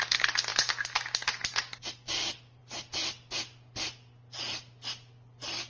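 Aerosol spray-paint can: quick rattling clicks of the can being shaken, then about eight short sprays of hiss. A steady low hum runs underneath.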